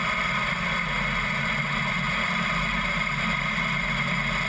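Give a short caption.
Harley-Davidson Heritage Softail's air-cooled V-twin engine idling steadily.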